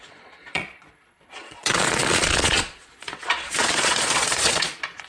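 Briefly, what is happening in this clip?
A tarot deck being shuffled by hand.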